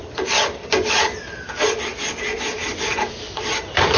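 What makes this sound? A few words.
file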